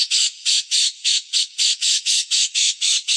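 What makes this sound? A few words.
songbird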